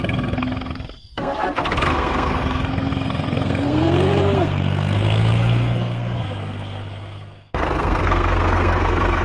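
Vehicle engine running, in stretches that break off abruptly about a second in and again about seven and a half seconds in.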